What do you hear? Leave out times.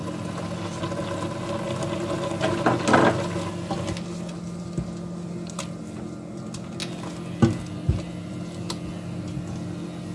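A plastic spoon stirring a thick purée into chicken and prawns in a stainless steel pot.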